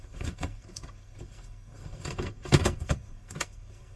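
Side panel of an Asus G20 compact gaming PC being pressed and fitted onto the case: a series of clicks and knocks as it seats, the loudest a little under three seconds in.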